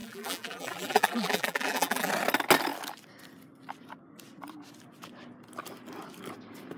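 Ripstick caster board and handheld phone in motion over pavement: a rough rushing noise full of clicks and rattles, ending in a sharp knock about two and a half seconds in, then quieter scattered clicks.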